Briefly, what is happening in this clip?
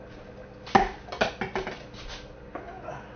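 Kitchenware clattering at a sink.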